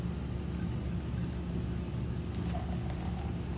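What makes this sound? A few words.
beer can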